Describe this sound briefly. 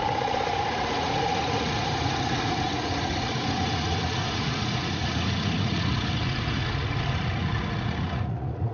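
Wood lathe running while a bowl gouge cuts into the face of a spinning red cedar bowl blank: a steady, rough cutting noise over the hum of the machine.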